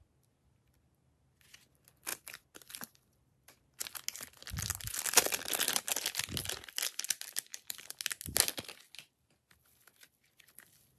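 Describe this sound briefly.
Soft modelling clay being squeezed, twisted and pulled apart by hand, giving irregular crackling, tearing sounds in bursts, with a few soft thuds.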